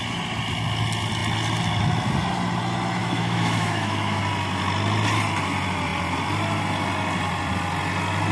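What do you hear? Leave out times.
Kubota M6040 tractor's four-cylinder diesel engine running under load as its front blade pushes soil. A higher whine wavers above the engine note, and there are a few sharp knocks along the way.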